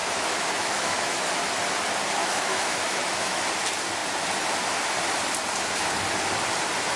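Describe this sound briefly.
Steady rain falling on tiled rooftops, an even hiss with no breaks.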